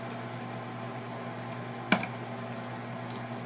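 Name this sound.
computer clicks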